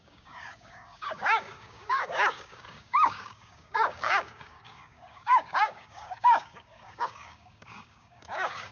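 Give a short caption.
An American Bandog barking hard on the leash at a decoy agitating her.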